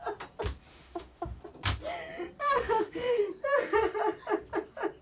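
A woman sobbing hard in quick, heaving pulses of breath and voice, with a longer wavering cry in the middle.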